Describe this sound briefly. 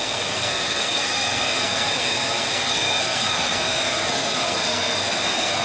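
F-35B fighter jet's turbofan engine running: a steady rushing noise with a high, even whine that holds its pitch.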